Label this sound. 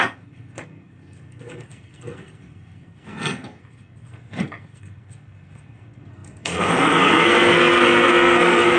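wood lathe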